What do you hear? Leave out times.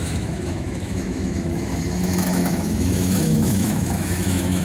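Freight train boxcars rolling past close by: a steady rumble of steel wheels on rail, with a low hum that swells and fades.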